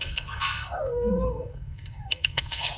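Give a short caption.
Samoyed puppies whining and giving short high yelps, some calls rising and some falling in pitch.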